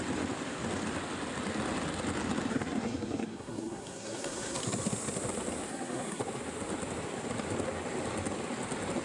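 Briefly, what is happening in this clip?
Gauge 1 model train, a locomotive hauling coaches, running along the garden-railway track close by.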